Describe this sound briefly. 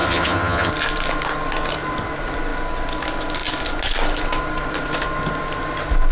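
Foil wrappers of basketball trading-card packs being torn open and crinkled, one after another in short, irregular rips, with a faint steady hum underneath.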